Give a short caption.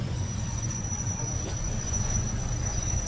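Karosa B961 articulated city bus heard from inside while it drives: a steady low drone of the engine and running gear.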